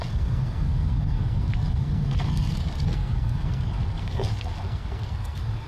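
Wind buffeting the microphone as a steady low rumble, with faint short high chirps scattered through it.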